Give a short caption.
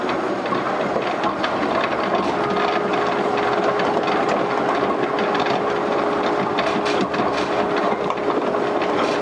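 Interior running noise of a Yukarigaoka Line 1000 series rubber-tyred people mover, heard from a non-powered trailer car. The tyres rumble and hiss steadily along the guideway with frequent light clicks.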